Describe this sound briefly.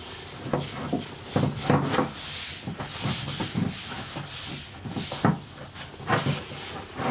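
A cloth wiping back and forth over the primed and sanded fiberglass fender to degrease it, a continuous rubbing with frequent sharp knocks as the panel is handled.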